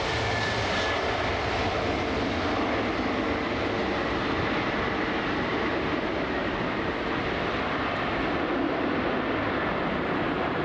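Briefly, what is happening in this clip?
Jet airliner's engines running loudly and steadily as it comes in to land, with a high whine that slowly falls in pitch.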